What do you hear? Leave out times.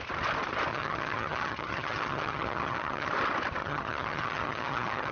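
Train running along the track, heard from on board: a steady rush of wind and rolling wheels with constant rattling and clicking.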